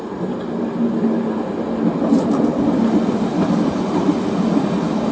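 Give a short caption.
First-generation diesel multiple unit passing at low speed, its underfloor diesel engines running and its wheels rolling on the rails.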